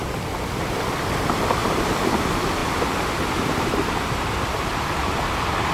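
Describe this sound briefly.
Ocean waves crashing.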